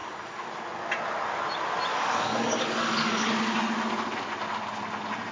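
A vehicle passing by, its engine and tyre noise swelling to a peak about three seconds in and then fading.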